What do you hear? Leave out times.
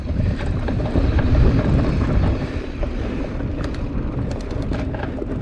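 Mountain bike rolling fast over a rocky dirt trail, heard from a handlebar-mounted action camera.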